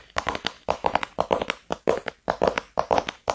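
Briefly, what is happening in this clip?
Fingertips and nails tapping quickly and lightly on a tablet in a cat-print cover, a dense run of soft taps.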